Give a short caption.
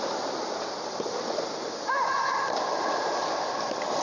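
Five scattered, sharp, echoing pops of soft tennis balls under the court's roof, over a steady background murmur.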